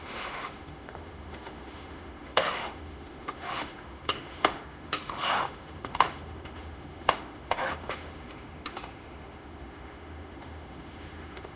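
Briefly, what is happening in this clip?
A metal spoon stirring beef curry in a metal pot, clinking and scraping against the pot while the oil and masala sizzle.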